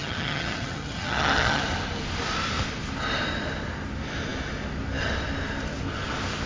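A man crying: several short, breathy sniffs and gasping breaths spaced through the moment.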